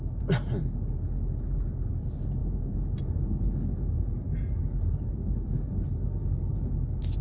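Steady low rumble of a car driving slowly, engine and road noise heard from inside the cabin.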